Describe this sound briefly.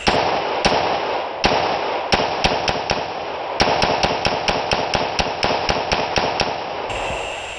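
AR-15 rifle firing a twenty-round magazine dump of 5.56 rounds in rapid strings of shots.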